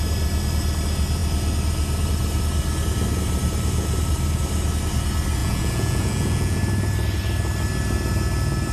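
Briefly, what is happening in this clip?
Cabin noise of a propeller aircraft landing: a steady low engine and propeller drone with two thin, steady high whines.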